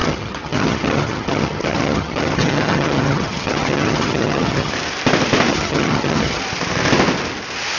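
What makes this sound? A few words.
fireworks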